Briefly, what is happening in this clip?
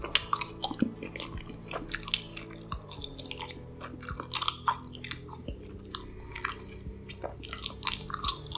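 Close-miked gum chewing.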